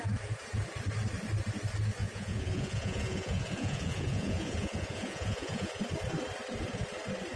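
A vehicle's engine and tyres heard from inside the cabin while driving along a snow track, an uneven low rumble under a faint steady hum.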